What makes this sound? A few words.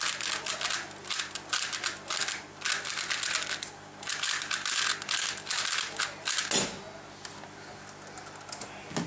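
Rubik's cube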